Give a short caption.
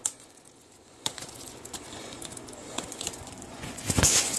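Plastic shrink-wrap being torn off a Blu-ray case.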